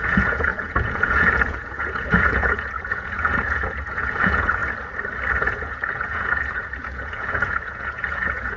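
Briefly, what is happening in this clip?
Water swishing and splashing along the hull of a kayak moving under paddle, heard from a camera mounted on its bow, with irregular low thumps.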